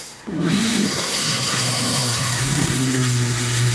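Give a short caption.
Makita DUC101 12 V cordless pruning chainsaw cutting through a small tree trunk in several runs.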